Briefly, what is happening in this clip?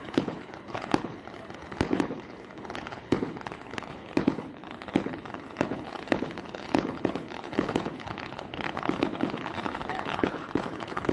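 Aerial fireworks bursting overhead in a rapid run of sharp bangs.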